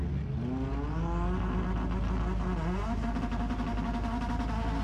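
Honda Civic's four-cylinder engine revving hard during a burnout at the drag-strip start line. The pitch climbs for about three seconds, dips sharply, then is held steady at high revs while the tyres spin and smoke.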